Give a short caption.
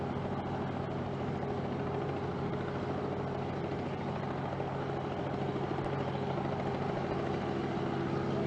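Robinson R44 helicopter's six-cylinder Lycoming piston engine and rotors running, sounding a blend of steady tones that the uploader hears as a rough A major chord. As it lifts and flies overhead.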